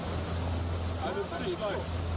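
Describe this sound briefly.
Motorboat under way: the engine drones steadily and low beneath a constant rush of water and wind past the hull. Voices call out briefly a few times over it.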